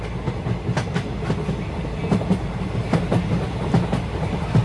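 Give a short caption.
A train rolling on rails: a steady low rumble with irregular clattering clicks of the wheels over rail joints.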